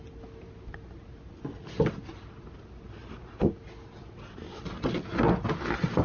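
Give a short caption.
Paper and tissue packaging rustling and crinkling as a bag is unboxed by hand.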